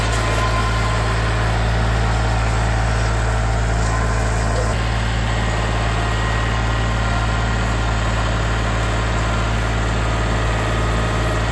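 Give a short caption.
Kubota L3901 compact tractor's three-cylinder diesel engine running steadily.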